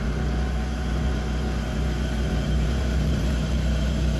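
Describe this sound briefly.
A steady low machine hum with a faint hiss over it, unchanging throughout.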